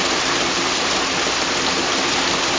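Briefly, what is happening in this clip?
Paddle wheel aerator running: its four paddle wheels churn and splash water in a steady, unbroken rush, with a steady low hum from the central drive unit underneath.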